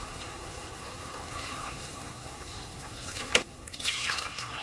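Water pouring in a steady stream into a metal pot of stir-fried wet seaweed, filling it for soup broth. A short knock about three and a half seconds in.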